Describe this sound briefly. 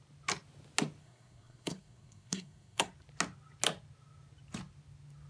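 Slime making sharp popping clicks as fingers press and poke into it, about a dozen pops at uneven intervals, over a steady low hum.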